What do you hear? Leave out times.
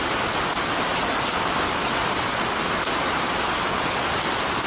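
Gentle, steady rain: an even hiss dotted with the small ticks of individual drops striking the surface.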